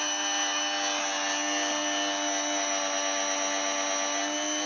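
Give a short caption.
Electric frappé drink mixer running steadily, its spindle whipping instant coffee, sugar and milk into foam in the cup.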